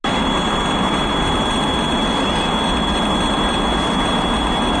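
Steady distant rumble of a freight train hauled by a VL80S electric locomotive, still far off on its approach, with a steady high-pitched whine running through it.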